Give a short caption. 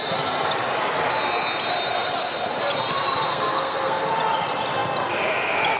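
Basketball game in a gym: a ball dribbling on the hardwood floor and sneakers squeaking, under a steady din of players' and spectators' voices echoing in the hall.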